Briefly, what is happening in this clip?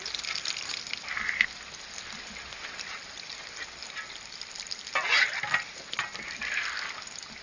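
Samosas deep-frying in oil in an iron kadai at low heat, a steady sizzle.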